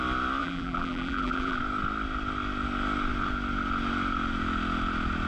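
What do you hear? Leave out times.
Yamaha YZ450F dirt bike's 450 cc four-stroke single-cylinder engine running under a rider.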